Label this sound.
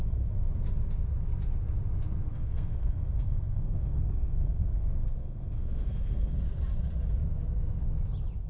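vehicle interior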